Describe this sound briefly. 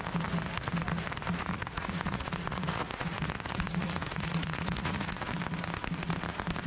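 Long strings of firecrackers going off in a continuous rapid crackle of pops, with a low drumbeat underneath.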